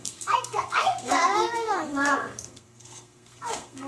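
A young child's high voice babbling or vocalizing in drawn-out, wavering sounds, from just after the start to about halfway through, with no clear words.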